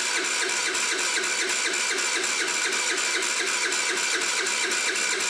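TaoTao scooter's electric starter cranking the engine over with an even, rapid beat, the engine not firing while the fuel pump is still filling the carburettor's float bowl.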